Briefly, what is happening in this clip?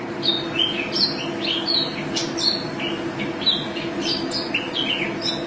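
Caged white-eye (pleci) singing.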